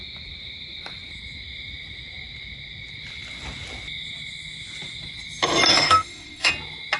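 Steady high insect trilling, crickets, throughout. About five and a half seconds in comes a quick run of sharp metallic clinks and knocks, the loudest two close together, then two lighter taps.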